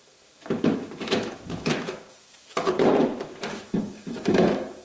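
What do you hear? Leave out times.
Sanding drums and sleeves being pulled from and pushed into the plastic storage slots on the front of a Ridgid oscillating spindle sander.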